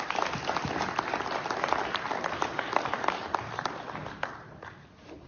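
Audience applauding: many hands clapping, starting suddenly and dying away over the last second or two.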